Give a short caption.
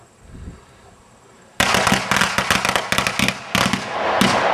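Firecrackers going off in a cardboard box on the ground, pretty loud.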